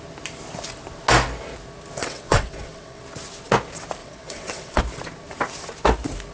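Cardboard iPhone boxes set down one after another on a kitchen counter: six short, sharp knocks at an even pace of about one a second.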